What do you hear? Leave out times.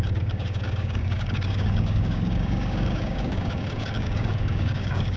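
Engine of a slow-moving vehicle running steadily at low speed: a low, even hum with a rapid regular pulse.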